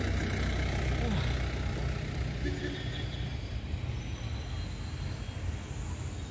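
Steady outdoor roadside noise, a low rumble under an even hiss, with a short falling tone about a second in.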